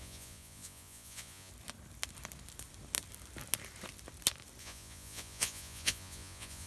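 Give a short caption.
Wood campfire crackling.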